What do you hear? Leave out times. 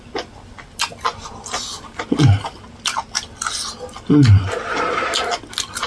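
Close-up mouth sounds of a man eating yam fufu with egusi soup by hand: wet chewing with frequent sharp lip smacks.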